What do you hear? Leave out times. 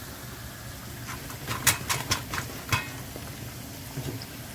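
Besan pakoras deep-frying in hot oil, a steady sizzle and bubbling.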